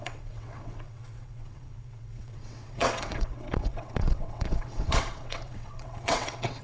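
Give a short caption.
Hand-cranked die-cutting machine being cranked, its cutting-plate sandwich with metal dies and cardstock feeding through the rollers.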